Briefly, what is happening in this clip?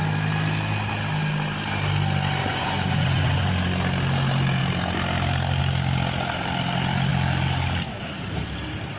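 Diesel farm tractor engines running steadily as tractors pull heavily loaded sugarcane trailers.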